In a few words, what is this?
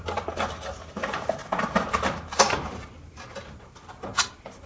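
cordless drill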